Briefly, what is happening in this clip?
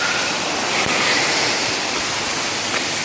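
Steady rushing outdoor noise, like running water or wind on the microphone.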